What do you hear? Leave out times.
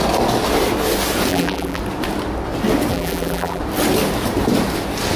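Hands tearing and peeling packing tape and plastic wrap off a long cardboard parcel: irregular rustling and tearing with scattered sharp knocks and scrapes.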